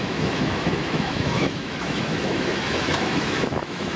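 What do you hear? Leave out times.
Freight train of tank cars rolling past at speed, the steel wheels running on the rails in a loud, steady rush.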